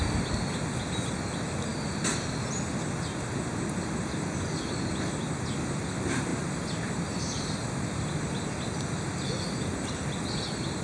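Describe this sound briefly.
Outdoor field ambience: a steady low rumble with scattered short bird chirps and a thin, steady high-pitched tone throughout.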